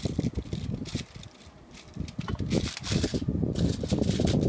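Aluminium foil crinkling and crackling as it is folded and pressed around the rim of a leche flan mould, with low rubbing and handling noise. It eases off briefly about one and a half seconds in, then comes back louder.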